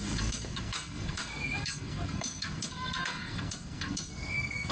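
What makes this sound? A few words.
wrench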